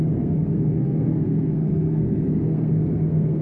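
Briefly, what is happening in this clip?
Jet airliner cabin noise at a window seat beside a Rolls-Royce turbofan engine: a loud, steady rumble with a constant low hum.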